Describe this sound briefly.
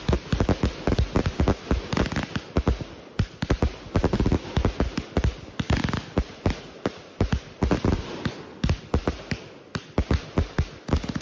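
Consumer aerial fireworks going off in a rapid barrage of bangs and pops.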